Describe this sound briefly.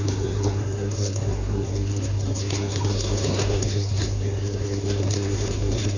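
Soft wet squishing and faint crackles of seasoned minced beef being kneaded and shaped into balls by hand, over a steady low hum.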